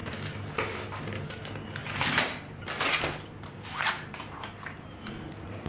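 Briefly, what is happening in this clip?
Hand tools and a canvas tool roll being handled: scattered clicks, knocks and rustles.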